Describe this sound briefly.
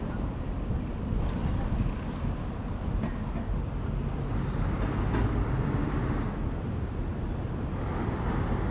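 Road traffic noise: a steady low rumble that swells several times as vehicles pass.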